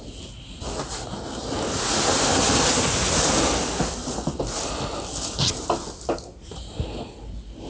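Soft rustling of objects being handled and pulled out of a cardboard box, swelling for a few seconds and then giving way to a few light clicks and taps.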